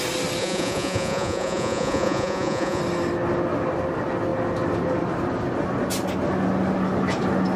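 Ruston and Hornby diesel locomotive engine running steadily, heard from inside the cab, with a hiss that stops about three seconds in and two short clicks later on. Near the end the engine note rises slightly as the locomotive eases forward.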